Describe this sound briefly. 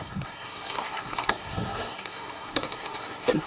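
A kayak paddle being worked: a run of short, irregular splashes and knocks from the paddle, over a faint steady hiss.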